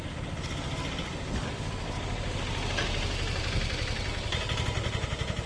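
An engine idling steadily, a low, evenly pulsing rumble.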